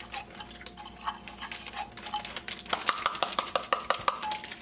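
A stainless steel measuring cup shaken upside down over a ceramic slow cooker crock, frozen pineapple chunks clinking out against the metal. The clinks are scattered at first, then come in a quick run about three seconds in.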